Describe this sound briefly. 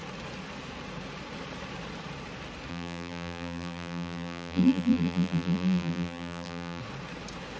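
Steady rain on the roof of a parked car, heard from inside the cabin as an even hiss.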